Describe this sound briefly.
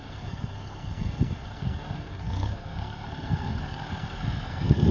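Kubota M6040SU tractor's diesel engine working as the tractor pushes sand with its front blade.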